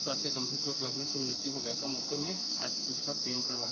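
Steady, high-pitched drone of insects, with a man's voice talking over it.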